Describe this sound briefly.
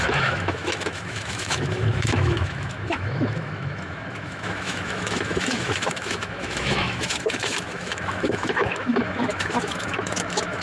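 White plastic wrapping crinkling and rustling as it is pulled off a red plastic chair, with scattered sharp clicks and light knocks of the plastic.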